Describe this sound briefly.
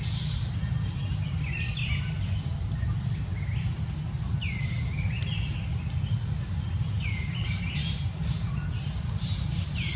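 Small birds chirping, with many short, quick calls and hooked notes repeated throughout, over a thin steady high tone and a low, even background rumble.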